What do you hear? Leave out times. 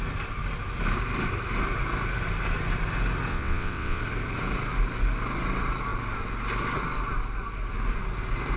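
CFMoto X5 quad's engine running continuously as it rides over grass, rising and falling a little with the throttle.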